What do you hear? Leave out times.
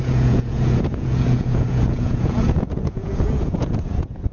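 Motor vehicle engine running with a steady drone, mixed with wind and road rush, heard from the open bed of a moving pickup truck.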